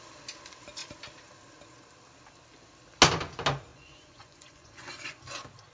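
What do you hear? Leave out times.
Soaked lentils sizzling in hot oil-and-spice tempering in a steel pot.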